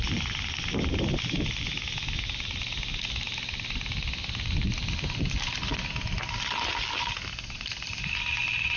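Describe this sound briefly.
Netafim MegaNet impact sprinkler spraying water: a steady hiss of spray.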